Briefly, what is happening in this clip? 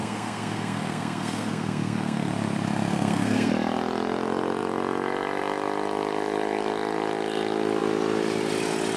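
Heavy engine and traffic noise on a hill climb.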